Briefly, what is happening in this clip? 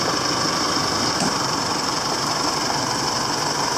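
Steady outdoor background of a high insect buzz and a few short bird chirps over a low, even rumble, with a couple of faint clicks.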